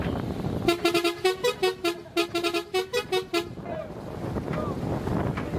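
A horn sounded in a quick run of about a dozen short blasts, stepping between two pitches, starting about a second in and stopping near the middle. Around it, wind on the microphone and the splash of the paddles.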